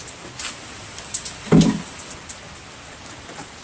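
Handling noise at a lawn mower engine: a few faint clicks and taps, and one short, dull thump a little under two seconds in.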